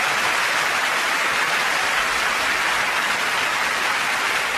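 Large concert-hall crowd applauding, a steady even clapping.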